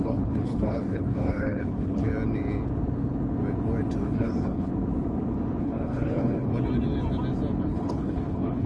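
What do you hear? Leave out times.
Steady engine and road rumble inside the cabin of a moving vehicle, with voices talking over it.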